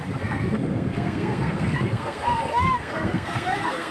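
Several voices calling out excitedly over the wash of surf in the shallows, with a loud low rumble throughout.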